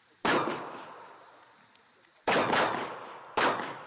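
Four sharp bangs of Funke Blauer Berber 1.5 g black-powder F2 firecrackers: one about half a second in, two in quick succession around two and a half seconds, and one more about a second later. Each bang trails off in an echo.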